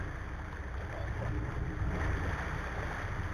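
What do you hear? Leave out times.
Steady low rumble of a sportfishing boat's engines running, with water rushing along the hull.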